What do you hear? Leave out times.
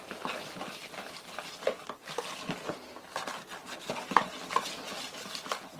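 Wire whisk beating runny beer batter in a plastic bowl: a run of quick, irregular wet taps and clicks of the wires against the bowl.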